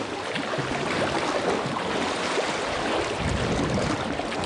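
Sea water splashing and sloshing against a sea kayak's hull as it is paddled through choppy water, a steady rush broken by short splashes.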